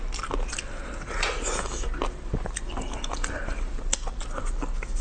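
Close-miked eating: a person biting and chewing roast chicken and pulling meat off the bone, with many quick, irregular wet clicks and crackles.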